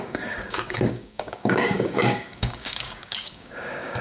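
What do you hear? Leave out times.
Swiss Army pocket knives and their leather pouches being picked up and set down on a table mat: several irregular knocks and clacks, with light shuffling between them.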